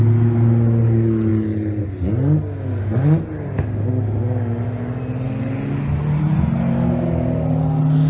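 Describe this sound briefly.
Modified cars driving slowly past one after another, engines running deep and loud.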